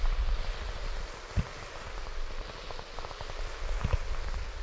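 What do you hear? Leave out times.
Aerial fireworks going off: a dense, continuous crackling hiss from crackle shells, with deep booms underneath.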